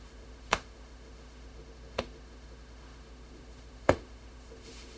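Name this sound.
tap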